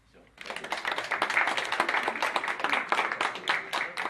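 A small audience applauding, the clapping breaking out suddenly about half a second in after a silence and going on steadily.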